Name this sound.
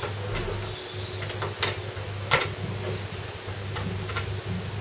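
pry tool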